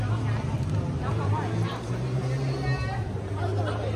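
Crowd chatter: many voices talking at once around the microphone, none in the foreground, over a steady low rumble.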